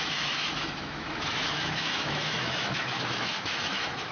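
Rotopress rotary-drum garbage truck churning refuse: a steady crackling, rubbing crunch of bags and rubbish being worked in the turning drum, over the truck's running engine.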